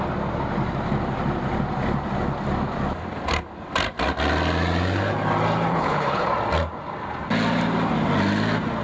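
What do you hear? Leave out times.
Tatra 815 8x8 trial truck's diesel engine working hard under load as the truck climbs a steep dirt slope.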